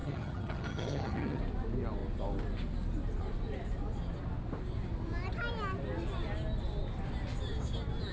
廟東夜市, Fengyuan Dist., Taichung City - food court
food court, Alleyways
Taichung City, Taiwan, 22 January 2017